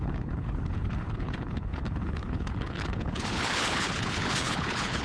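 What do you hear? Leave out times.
Strong storm wind buffeting the microphone on a moving motorcycle, a heavy rumbling rush.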